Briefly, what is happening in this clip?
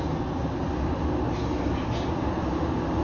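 Stadler Citylink tram-train in motion, heard from inside the passenger car.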